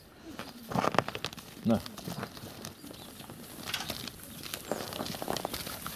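Sheep chewing carrot sticks, an irregular run of short crisp crunches and crackles.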